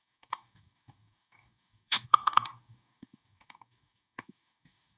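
Keystrokes on a computer keyboard while a chat message is typed: scattered single clicks, with a quick run of keys around the middle.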